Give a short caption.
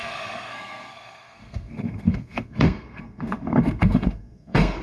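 Heat gun running with a steady whine over a fan rush, warming plastic trim panels so they are less likely to crack.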